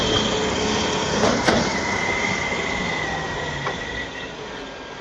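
Crawler bulldozer straining under load, stuck in a slushy pit and being cable-towed out: a steady noisy mechanical rumble with high metallic track squeals, one held for a couple of seconds from about two seconds in. A sharp clank sounds about one and a half seconds in, and the noise eases off near the end.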